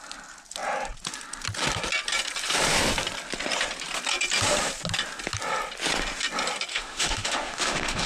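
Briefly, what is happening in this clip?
Climber's crampons and ice axe crunching and scraping on hard snow and ice: an irregular run of sharp crunches and clinks.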